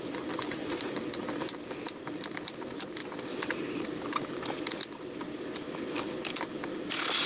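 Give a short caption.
Screws being turned by hand with a screwdriver into a Pelican 1650 case's plastic wheel housing: irregular small clicks and taps of the tool and hardware.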